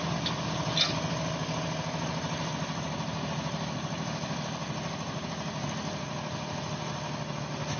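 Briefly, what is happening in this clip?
Sonalika tractor's diesel engine running steadily while its hydraulic lift tips the loaded trailer bed.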